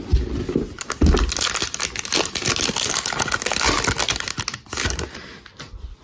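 Foil wrapper of a Panini Monopoly Prizm trading-card pack torn open and crinkled by hand, a dense crackling rustle over a few seconds that dies away near the end.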